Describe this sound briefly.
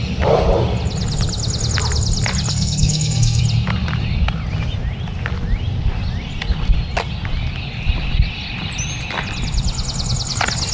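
Songbirds singing outdoors.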